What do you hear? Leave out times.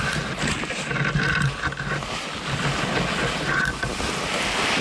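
Bracken fronds swishing and rustling against legs and camera while wading on foot through dense ferns.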